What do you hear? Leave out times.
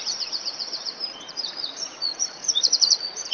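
A few low hooting bird calls.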